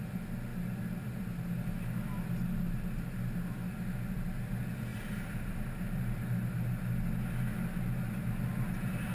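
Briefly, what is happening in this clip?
Steady engine and road noise of a car driving at a constant speed, heard from a dashcam inside the cabin.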